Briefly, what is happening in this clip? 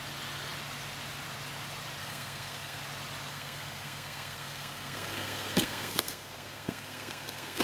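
Cardboard box being opened by hand, tape ripped from the lid.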